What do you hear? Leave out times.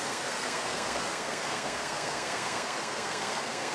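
Steady, even rush of a waterfall.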